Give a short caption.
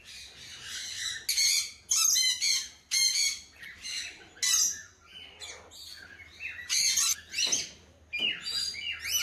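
Sun conures screeching: loud, shrill squawks repeated over and over.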